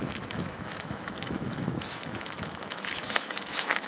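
Bicycle rolling along a dirt-and-gravel track: a steady crunch of tyres with small crackles and rattles, and a few sharper clicks near the end.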